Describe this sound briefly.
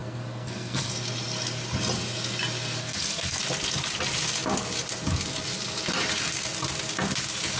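Mushrooms and onion sizzling in a hot frying pan, stirred with a wooden spatula that knocks and scrapes against the pan.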